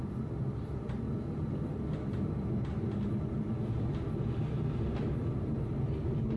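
Passenger train running, heard from inside the carriage: a steady low rumble of wheels on rails that slowly grows louder as the train picks up speed, with a few faint clicks.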